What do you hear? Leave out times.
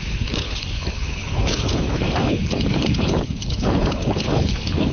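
Mountain bike ridden fast down a dirt trail, heard from an action camera on the bike: wind buffeting the microphone, with tyres on dirt and leaves and the bike's chain and parts rattling and clicking over the bumps.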